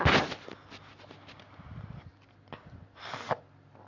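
A person coughs once, loud and noisy, just after the start, then gives a second, shorter breathy burst about three seconds in.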